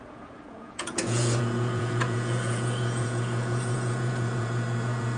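Rocket espresso machine's pump switched on with a click about half a second in, then humming steadily as it starts the pre-infusion for an espresso shot.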